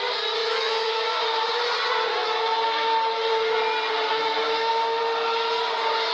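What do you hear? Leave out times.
Several Formula One cars' 2.4-litre V8 engines running at high revs through a fast corner sequence. The engine notes overlap, and their pitch glides up and down with gear changes.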